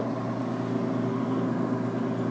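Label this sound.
aquarium pump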